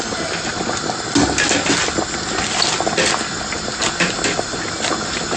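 Pot of sinigang (pork in tamarind soup) simmering with lettuce leaves in it: a steady bubbling hiss with many small pops and crackles. A sharper click comes about a second in.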